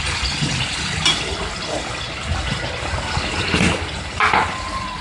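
Watery chicken curry simmering in an aluminium pan over a gas flame, with three sharp clinks of a steel spoon against the pan, the loudest two near the end.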